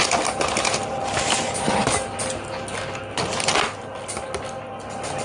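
Close-up eating sounds: irregular clicks, smacks and crackles of chewing and of hands picking rice from a takeaway container, with a louder crackle about three and a half seconds in. A faint steady hum lies underneath.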